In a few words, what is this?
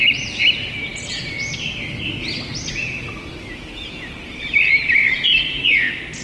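bird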